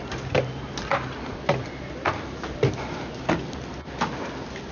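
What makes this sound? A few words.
footsteps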